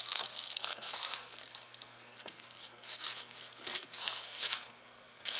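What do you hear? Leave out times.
Plastic wrapping crinkling as fireworks packets and plastic-wrapped rockets are handled, in a string of irregular crackles and rustles.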